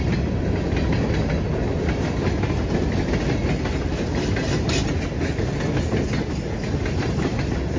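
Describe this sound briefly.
Freight cars of a long train, covered hoppers and gondolas, rolling past close by: a steady rumble of steel wheels on rail with continual clicking as the wheels pass over rail joints.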